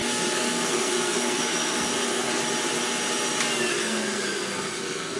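Breville BJE200XL juicer's motor and cutting disc running empty after the apple has been juiced, a steady whine. About three and a half seconds in there is a click as it is switched off, and the whine begins to wind down.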